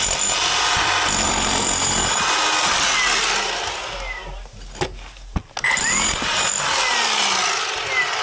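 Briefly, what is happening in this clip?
Electric breaker chiselling out old brickwork in a chimney flue, in three long bursts with short pauses.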